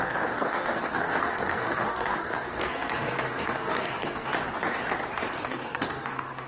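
A small audience applauding, many hands clapping at once, dying away gradually toward the end.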